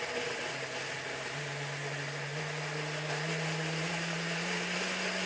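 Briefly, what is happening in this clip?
Electric blender pureeing cut-up mango.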